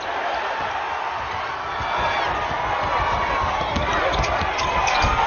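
Live game sound in a basketball arena: crowd noise growing louder, with a basketball bouncing on the hardwood court.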